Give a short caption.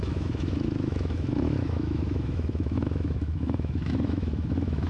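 Single-cylinder sport quad (ATV) engine running hard.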